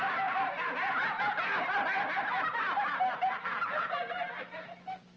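Several children laughing and giggling together, high-pitched, dying away near the end, over a steady low hum.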